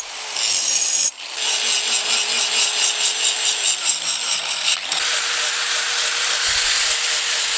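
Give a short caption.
Handheld angle grinder grinding the edge of a forged steel axe head.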